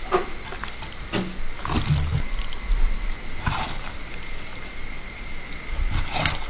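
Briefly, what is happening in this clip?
Hands squeezing and kneading raw chicken pieces in a wet spice marinade in a clay bowl: irregular wet squelching and slapping, with occasional knocks of meat against the bowl.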